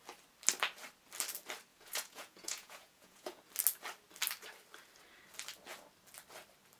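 Thick slime being squeezed and stretched in the hands, making an irregular series of sharp clicks, about two a second.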